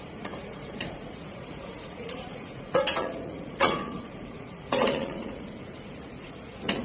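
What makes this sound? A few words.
spoon and bowl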